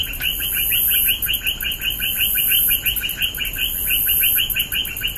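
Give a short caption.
Rainforest animal chorus.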